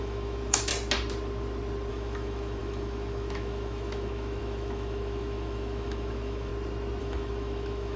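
Steady mechanical hum, like a running fan, with a quick run of three sharp clicks about half a second in and a few faint ticks after, as small parts are handled.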